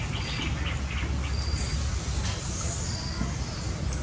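Woodland ambience: a bird repeats a short high note about once a second while other birds chirp, over a steady low rumble.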